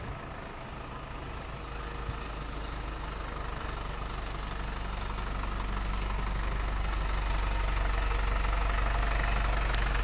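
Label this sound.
vehicle engine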